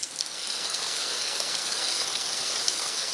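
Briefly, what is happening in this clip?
Monsoon rain falling steadily, splashing into muddy puddles and onto leaves.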